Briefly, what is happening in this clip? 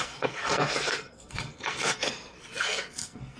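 Trading-card pack wrappers being torn open and crinkled by hand.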